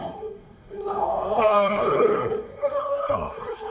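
A young man's quiet wordless groans and whines of dismay, ending in a long, drawn-out falling moan.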